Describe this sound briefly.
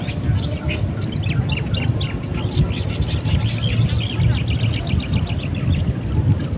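Small birds chirping.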